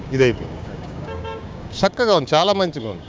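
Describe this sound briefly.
A man talking close to the microphone over roadside traffic noise.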